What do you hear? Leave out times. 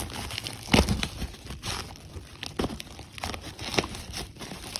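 Bubble wrap crinkling and crackling as it is handled and cut open with a knife, in irregular rustles.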